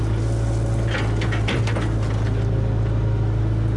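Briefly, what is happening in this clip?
Hitachi ZAXIS 75UR hydraulic excavator's diesel engine running steadily under load, heard from inside the operator's cab. In the later part there are several short rasping bursts and knocks as the machine digs.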